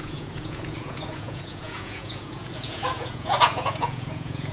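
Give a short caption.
Chickens clucking.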